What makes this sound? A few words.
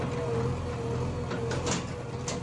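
backhoe loader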